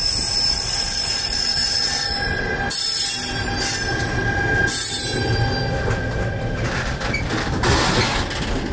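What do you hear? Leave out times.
Freight train led by an FS E405 electric locomotive moving very slowly past at close range.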